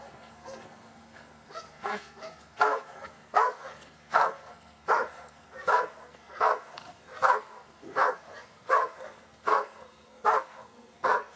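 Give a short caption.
Belgian Malinois barking steadily at the helper in the blind, the hold-and-bark (guarding bark) of Schutzhund protection work.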